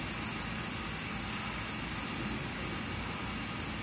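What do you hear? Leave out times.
Steady hiss over a low, even hum inside a vehicle cabin.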